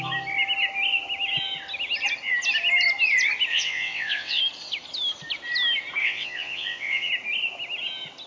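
Several songbirds singing at once: quick repeated chirps and trills, with clear downward-sliding whistles, densest through the middle.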